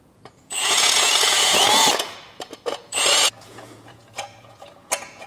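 Cordless drill boring a 4.2 mm hole through an aluminium plate: one run of about a second and a half, its whine rising in pitch before it stops, then a short second burst. After that come faint clicks and scrapes as an M5 tap in a T-handle wrench starts cutting threads in the hole by hand.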